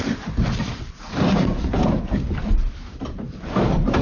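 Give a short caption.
Molded replacement car carpet being pushed and worked into place around the front floor and pedals: irregular rustling and scraping with knocks.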